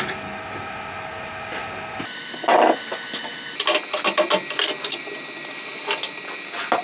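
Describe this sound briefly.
Scattered clicks and knocks, as of objects or tools being handled, over a faint steady hum.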